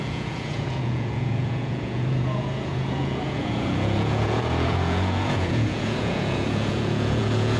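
Motorcycle engine running and drawing closer, growing louder toward the end.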